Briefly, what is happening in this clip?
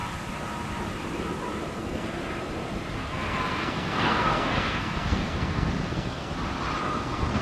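Airbus A330-200 twin-jet airliner flying low past on landing approach.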